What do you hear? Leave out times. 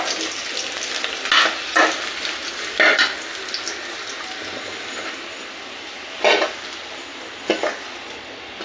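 Steel spoon stirring and scraping tempering in a metal kadai over a faint steady sizzle of frying, in irregular scrapes and clinks.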